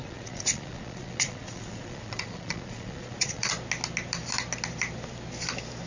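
Small sharp clicks and snaps from fingers working the cap of a small bottle, a few scattered at first, then a quick run of sharper clicks about three and a half seconds in. Faint, over a steady low hum.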